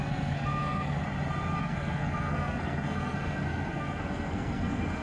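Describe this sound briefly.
Shantui crawler bulldozer's diesel engine running steadily as it works.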